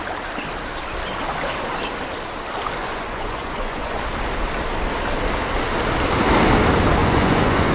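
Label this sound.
ocean waves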